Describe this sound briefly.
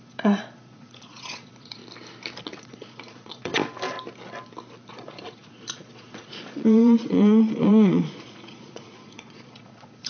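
Close-up eating sounds.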